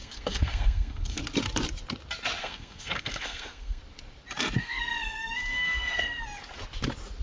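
A rooster crowing once, heard faintly: a single drawn-out crow of about two seconds, starting about halfway in and dropping in pitch at the end. Scattered light knocks and clicks come before it.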